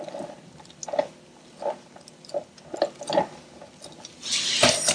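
Plastic cake scraper smoothing buttercream across the top of a cake: a series of short, soft wet scrapes and squishes, with a louder, longer scrape near the end.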